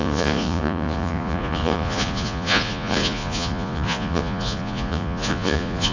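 Tennis rally on a hard court: three loud, sharp pops of racket strings hitting the ball, about two and a half seconds apart, with fainter ball bounces and the opponent's more distant hits in between.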